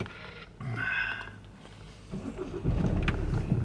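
Low rumble inside a moving car, swelling louder in the second half, with a brief hummed voice sound about a second in.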